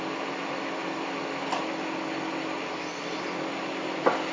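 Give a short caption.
Bobcat E10 mini excavator running steadily while it digs sand, its hydraulics working the arm and bucket.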